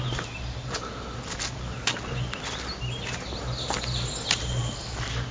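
Footsteps walking along a damp dirt-and-rock forest trail, a step about every two-thirds of a second, with faint bird chirps in the background.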